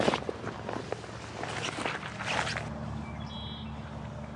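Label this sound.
footsteps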